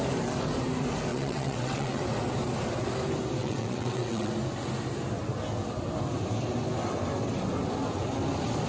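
Engines of a field of limited modified dirt race cars running together around the track: a steady mix of several engines at once.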